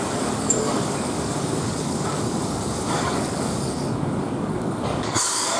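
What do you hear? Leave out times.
Keihan 600-series two-car train running on street track, its steady running noise easing as it slows to a stop at a traffic signal.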